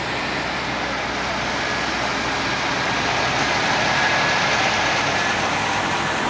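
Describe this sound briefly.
Heavy diesel trucks driving past one after another, their engines running and revving as they pull away.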